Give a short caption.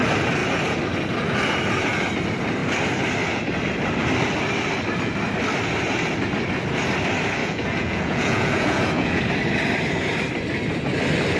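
An empty coal train's open-top hopper cars rolling past close by, with a steady wheel-on-rail rumble.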